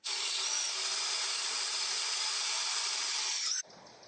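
Power tool working a small steel strip clamped in a bench vise: a steady, high hiss of metal being abraded that starts a moment in and cuts off sharply near the end.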